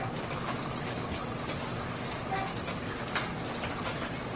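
Light, uneven ticks and clicks from a cuckoo clock movement being worked on, some sharp and some faint, the strongest pair about half a second apart near the end.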